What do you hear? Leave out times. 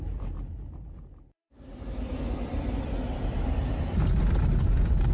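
Car driving, a low rumble of engine and tyres heard from inside the cabin.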